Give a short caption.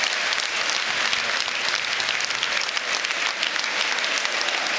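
Large football stadium crowd applauding: a dense, steady wash of clapping from the stands.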